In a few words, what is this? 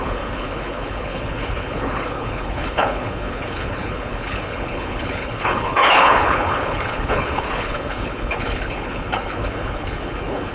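workshop machinery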